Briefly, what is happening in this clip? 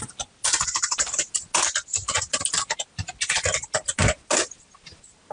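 Typing on a computer keyboard: a few scattered keystrokes.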